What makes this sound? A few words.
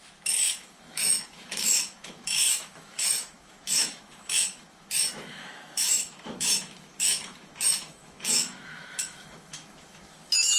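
ratchet wrench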